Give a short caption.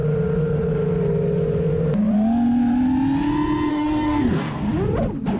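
FPV quadcopter's brushless motors and propellers whining, heard from the onboard camera, the pitch following the throttle.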